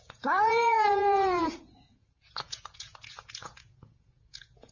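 A cat gives one long, drawn-out meow lasting over a second, rising at the start and then sliding slowly down in pitch. A few faint clicks follow.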